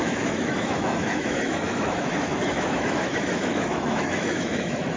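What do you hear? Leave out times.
Freight train cars rolling past close by: a steady rumble of steel wheels on rail, with sharp clicks from the wheels crossing rail joints.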